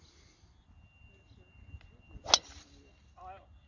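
Driver striking a black Volvik Vivid golf ball off the tee: a single sharp crack about two and a half seconds in.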